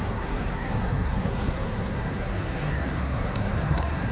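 Domestic cat meowing faintly over a steady low background rumble.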